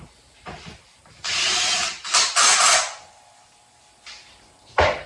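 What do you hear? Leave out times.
Flat-pack side table's particleboard panel handled on its metal frame.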